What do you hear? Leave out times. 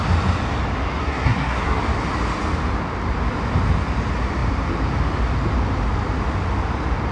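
Steady road traffic noise: cars driving past at close range.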